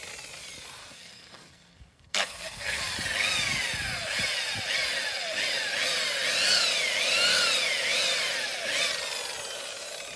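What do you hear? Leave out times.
Electric rotary polisher with a lambswool bonnet running on a fibreglass hull, buffing sanded gel coat with cutting polish; its motor whine rises and falls in pitch as the pad is pressed on and eased off.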